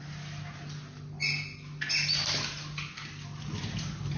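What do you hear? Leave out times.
Asian small-clawed otters squeaking in short falling chirps as they scamper about on a wet floor, over a steady low hum.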